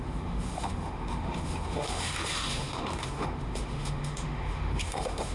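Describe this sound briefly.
Paper and book handling.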